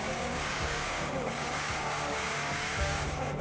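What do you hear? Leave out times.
Loud race-car engines revving and accelerating hard, the engine pitch rising and falling, with tyre noise.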